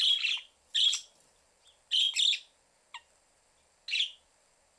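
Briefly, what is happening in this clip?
Pet budgerigars chirping in their cage.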